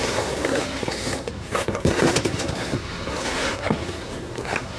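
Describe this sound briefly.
A fixed-blade knife cutting open a cardboard box: the blade scrapes and slices along the taped seams, with many sharp clicks and crackles of the cardboard.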